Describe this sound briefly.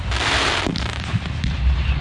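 A 1.3G professional fireworks display heard from the firing line: a steady string of sharp bangs from shells being fired and bursting.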